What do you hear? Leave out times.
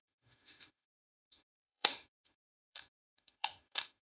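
Sharp plastic clicks and taps from the housing of a Samsung Galaxy A20 phone being handled and pressed together during reassembly: about six loud clicks at irregular intervals, with fainter taps between.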